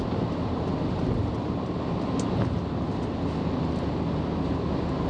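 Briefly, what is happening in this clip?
Steady tyre and wind noise of a car driving on a highway.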